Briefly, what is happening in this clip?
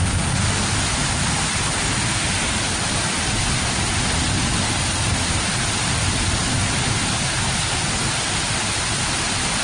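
Steady rain hiss.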